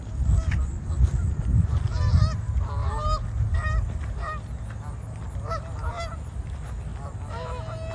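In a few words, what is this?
birds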